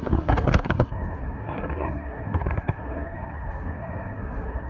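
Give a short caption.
Wind buffeting the microphone over the rumble of a vehicle driving along a road.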